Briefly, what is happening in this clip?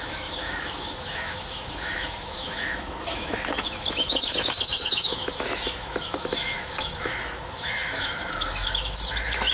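Garden songbirds singing.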